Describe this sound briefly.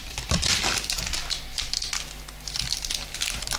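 Plastic and cardboard packaging of a Pokémon booster pack crinkling and tearing as it is pulled apart by hand to free the foil pack, in irregular crackles.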